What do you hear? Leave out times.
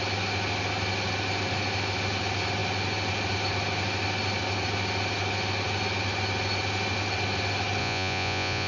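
Taiwanese-built metal lathe running with its spindle turning at a steady speed: a steady hum with a high whine from the headstock drive.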